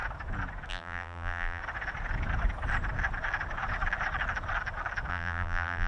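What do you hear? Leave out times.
A dense, steady chorus of frogs calling, with brief high chirps now and then.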